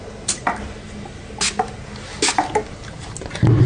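Hand trigger spray bottle misting a doll's hair: three short spritzes about a second apart. Near the end comes a loud low bump from handling.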